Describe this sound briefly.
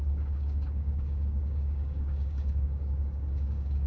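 Shuttle bus engine and road noise heard from inside the cabin.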